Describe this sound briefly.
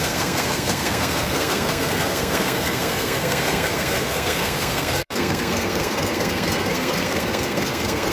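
Peanut shelling machine running steadily: a continuous machine drone with a dense rattle of pods and kernels through the shelling drum and sieve.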